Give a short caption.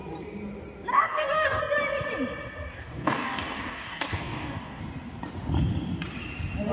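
Badminton rally.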